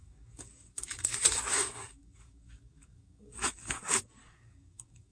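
A rustling, scraping sound lasting about a second, then three quick clicks in a row a couple of seconds later.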